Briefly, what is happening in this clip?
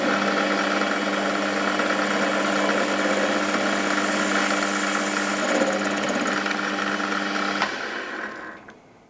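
Small metal lathe running at 1000 RPM with a steady motor-and-gear hum and whine while the tool faces off a one-inch slug of home-cast aluminium.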